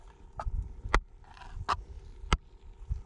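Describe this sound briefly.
Knife tip stabbing into the lid of a tin can of beans to punch vent holes before it is heated in a campfire.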